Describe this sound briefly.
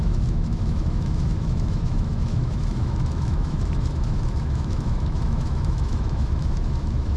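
Cabin noise of a Volkswagen Passat B8 driving on a wet road on Pirelli Cinturato P7 summer tyres: a steady low road and tyre rumble.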